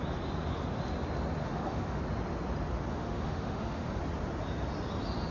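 Outdoor garden ambience: a steady low rumble, with faint high bird chirps near the start and again about four and a half seconds in.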